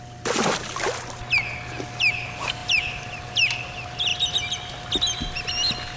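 A bird calling: a run of about six short, high, down-slurred notes roughly half a second apart, followed by a quick twittering chatter. A faint steady hum runs underneath, and there is a brief noisy burst near the start.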